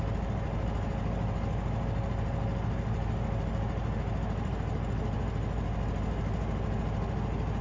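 Small fishing boat's motor running steadily while the boat is under way, fading briefly near the end before cutting off.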